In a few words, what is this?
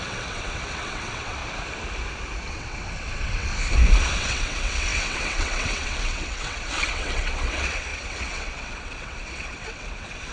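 water slide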